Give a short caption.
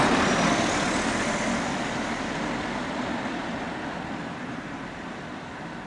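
A road vehicle passing close by.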